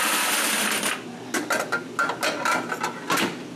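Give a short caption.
A steel coin box full of quarters tipped into a plastic bucket.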